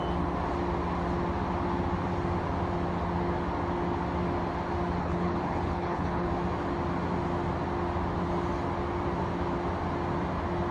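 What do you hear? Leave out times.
Steady hum of a stationary electric train's onboard equipment while it stands at a station waiting to depart.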